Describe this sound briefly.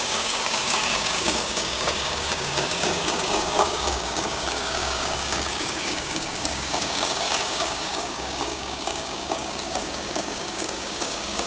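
Graham Farish N gauge Stanier 8F model locomotive running with a long train of coal wagons: its motor and wheels on the track make a steady rushing noise with fine clicking throughout.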